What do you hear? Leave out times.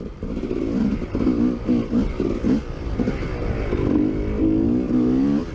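1995 Honda CRE 250 two-stroke enduro engine, heard from on board, revving up and down as the bike is ridden along a dirt trail.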